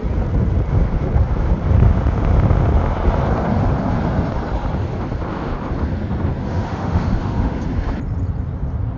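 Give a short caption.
Street traffic.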